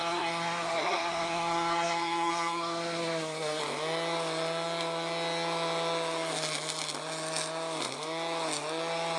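Ryobi 40-volt cordless single-line string trimmer running with a steady whine. From about three seconds in its pitch dips briefly several times as the line bites into grass, and near the end there is a light crackle of the line striking grass.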